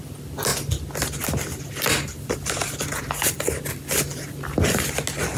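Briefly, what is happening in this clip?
Cardboard packaging of a pop-it toy being torn and pulled open.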